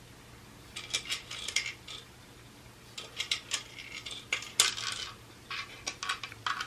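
Dry cat kibble rattling and clattering against the hard plastic tiers of a Catit Senses 2.0 Food Tree as a cat paws and noses at it. The clicks come in several short bursts, starting about half a second in, with the busiest run near the end.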